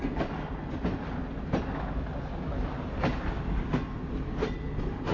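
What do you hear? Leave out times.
Railway carriages rolling slowly, their wheels clacking over rail joints and points, with sharp clacks at uneven gaps over a steady rumble.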